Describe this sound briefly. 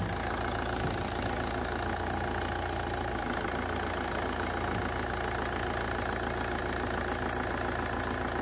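Car engine running with its alternator belt drive turning, the belt tensioner beginning to fail.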